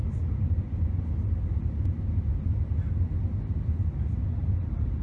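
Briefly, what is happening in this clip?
Steady low cabin roar of an Airbus A319 in flight, heard from a window seat over the wing: engine and airflow noise through the fuselage, unchanging throughout.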